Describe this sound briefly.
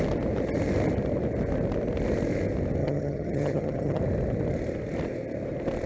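Quad bike (ATV) engine running under way on a dirt track.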